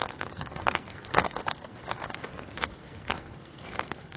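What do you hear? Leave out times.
Plastic and foil chocolate-bar wrappers crinkling and rustling as they are torn open and unwrapped by hand, with a few sharper clicks.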